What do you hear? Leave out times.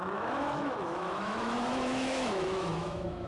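Nissan R35 GT-R's twin-turbo V6 accelerating hard.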